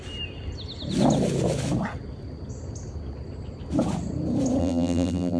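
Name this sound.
dog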